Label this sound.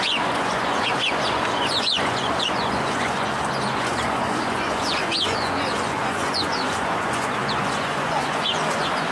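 sparrow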